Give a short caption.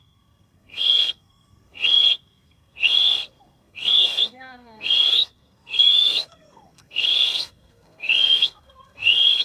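A person whistling to call a dog to come.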